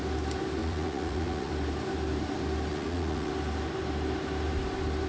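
Steady electrical and fan hum from a running high-power VHF linear amplifier's cooling fans and power supplies, with one constant mid-pitched tone and a low throb that pulses about twice a second.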